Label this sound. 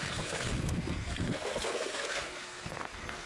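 fish splashing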